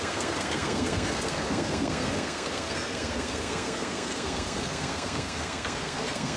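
Heavy rain falling steadily on the street and lawns, a constant hiss, with a brief low rumble swelling about half a second in.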